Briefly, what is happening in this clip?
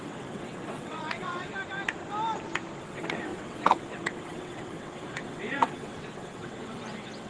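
Cricket players' voices calling out across the field in short bursts, heard a few times over a steady background hiss, with a few brief sharp knocks.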